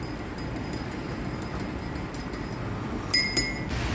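A metal spoon clinks once against a ceramic mug about three seconds in, leaving a short ringing tone. Before it there is only a steady low room hum with a few faint ticks.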